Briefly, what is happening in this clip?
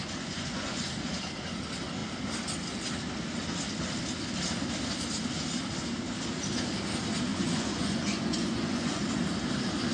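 Freight train of empty flat intermodal wagons rolling past: steady rumble and clatter of steel wheels on the rails, growing louder over the whole stretch.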